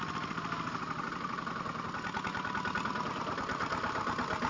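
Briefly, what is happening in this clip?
Single-cylinder diesel engines of Kubota two-wheel hand tractors running steadily under load as they pull loaded trailers.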